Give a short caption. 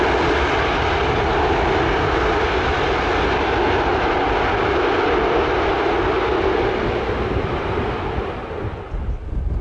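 Boeing 737 jet landing: after touchdown.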